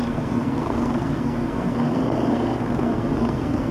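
Tabby cat purring steadily, close to the microphone.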